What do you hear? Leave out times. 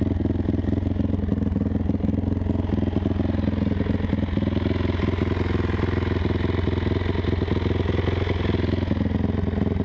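Sport quad (ATV) engine running steadily under throttle while the quad is driven over sand.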